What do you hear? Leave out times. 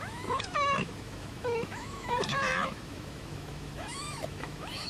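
A six-day-old kitten mewing again and again in short, high-pitched cries, about ten in all, protesting while its mother grooms it. A couple of soft bumps come in between the cries.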